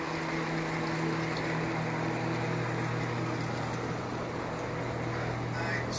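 Motorized curtain track running as automatic drapes draw open: a steady, low electric hum.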